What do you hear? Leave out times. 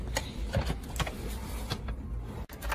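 Scattered sharp clicks and knocks from handling the Technics SU-7700 amplifier's metal front panel and chassis as they are fitted together, over a steady low rumble.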